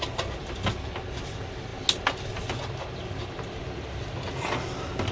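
MaxxFan RV roof vent fan running steadily, a low hum with rushing air. Several light plastic clicks sound as the screen's retaining clips are turned by hand.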